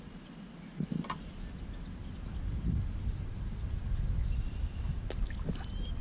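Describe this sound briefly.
Low, uneven rumble of wind buffeting the microphone.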